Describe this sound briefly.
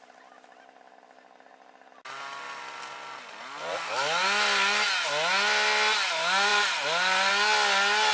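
Two-stroke chainsaw cutting into a chinaberry tree.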